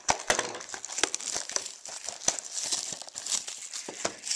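Plastic shrink wrap being torn and crumpled off a factory-sealed box of trading cards: a dense run of crinkles and crackles.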